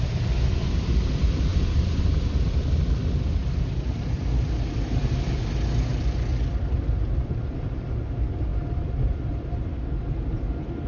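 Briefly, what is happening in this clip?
PECO tunnel car wash heard from inside the car's cabin: a steady low rumble of the machinery and cloth wraps working over the car.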